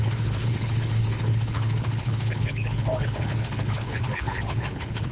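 Small engine of a ride-on park car running steadily under throttle, a low hum with a rapid even chug.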